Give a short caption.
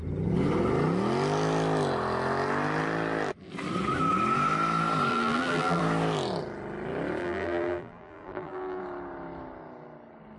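Mercedes-Benz C63 AMG (W204) with its 6.2-litre M156 V8, accelerating hard in several full-throttle pulls, the exhaust note climbing steadily through the revs. In the last pulls the revs rise and fall several times in quick succession.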